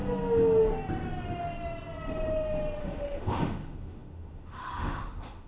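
VVVF inverter and traction motors of a Nagoya Municipal Subway 3050 series train whining under braking: several tones fall steadily in pitch and cut out just under three and a half seconds in as the train slows for a stop. A few short hisses follow, about a second apart.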